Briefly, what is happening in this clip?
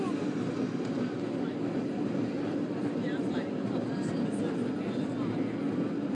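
San Francisco cable car running along its rails, a steady rumbling clatter heard from on board.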